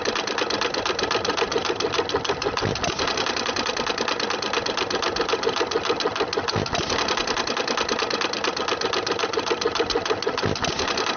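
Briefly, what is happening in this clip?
Stuart Little Major small air-cooled hit-and-miss engine running on its governor.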